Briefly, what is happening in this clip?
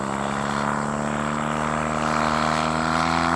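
Two-stroke McCulloch engine and pusher propeller of a Bensen gyrocopter in flight, fitted with custom mufflers.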